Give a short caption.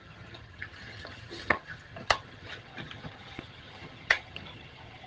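Hand milking: a few sharp clicks and clinks at irregular intervals.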